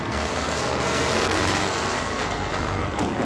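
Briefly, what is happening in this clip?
Motor vehicle engines running steadily, like heavy trucks on the move.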